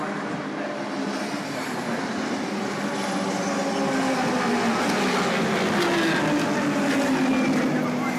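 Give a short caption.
Classic touring cars' racing engines running hard as a group of cars passes the fence.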